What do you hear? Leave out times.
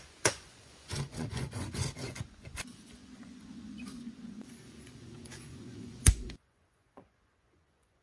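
Hand-tool work on wood.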